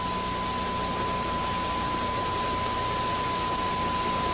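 A steady 1 kHz test tone, unbroken and unchanging, over tape hiss and a faint low hum.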